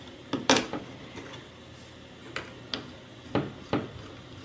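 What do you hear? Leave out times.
A handful of irregular light clicks and ticks.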